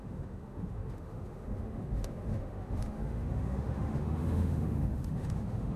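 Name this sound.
car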